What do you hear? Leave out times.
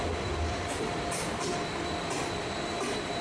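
DB Regio class 440 (Alstom Coradia Continental) electric multiple unit pulling slowly into a station platform: a steady electric whine from its traction equipment over a low rumble.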